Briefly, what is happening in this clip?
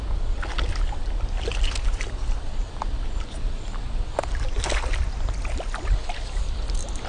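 Wind buffeting the microphone, a steady low rumble that swells and drops, with scattered light clicks and rustles.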